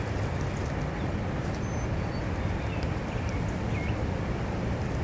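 Outdoor ambience: a steady low rumble under faint, scattered chirps of small birds.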